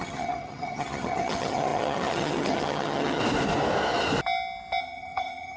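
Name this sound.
crossing bell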